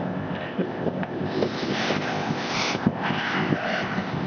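Wind on the microphone over a steady low mechanical hum, with a rush of wind noise swelling in the middle.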